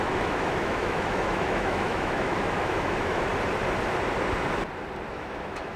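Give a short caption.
Steady running noise of parked diesel vehicles idling, a highway coach between trucks.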